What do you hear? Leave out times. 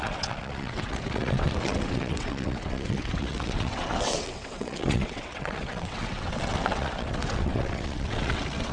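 Wind rushing over the microphone of a camera on a mountain bike descending a dirt trail, mixed with tyre rumble on dirt and gravel and scattered knocks and rattles from the bike over bumps.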